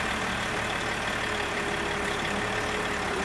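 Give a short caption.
DJI Phantom 2 quadcopter's motors and propellers humming, the pitch wavering up and down as it holds and shifts position.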